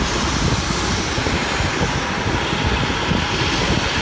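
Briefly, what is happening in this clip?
A string of sharp knocks and clunks of hands and feet on metal as someone climbs up through a hatch in a C-5A's fuselage.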